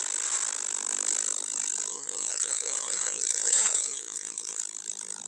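Porsche 911 Carrera 4S (992) twin-turbo flat-six accelerating hard down a wet straight, heard from inside the car under a steady hiss of tyre and water spray. About three and a half seconds in, the engine note drops away and the sound gets quieter as the car lifts off and slows.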